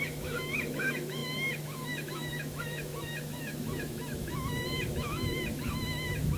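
A flock of geese honking, many short calls overlapping, over a steady low hum. A low rumble comes in near the end.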